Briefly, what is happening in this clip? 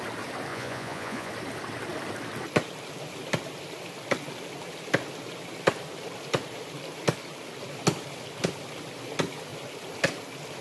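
Clear, shallow stream running steadily over rocks.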